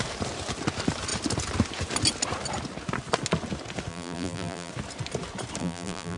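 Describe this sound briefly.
Hoofbeats of several horses walking on dry dirt and grass, an irregular run of short knocks.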